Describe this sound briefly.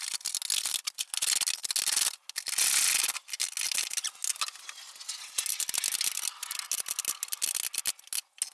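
Metal-on-metal clicking, rattling and scraping from hand tools and bolts as a hydraulic handbrake lever is bolted down to a car's bare steel floor pan. The sound comes as irregular clusters of sharp clicks and short scrapes.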